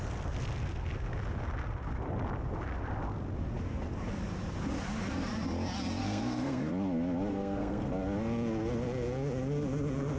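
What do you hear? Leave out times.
TM 300 single-cylinder two-stroke motocross bike's engine under hard riding, revving up and down over and over, its pitch climbing again and again as the throttle is opened.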